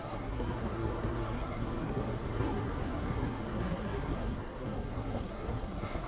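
Motorcycle riding at speed: steady, loud wind rush and road noise on the microphone, with the engine running underneath.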